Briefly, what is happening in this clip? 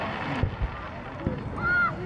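Aerial firework shells bursting overhead.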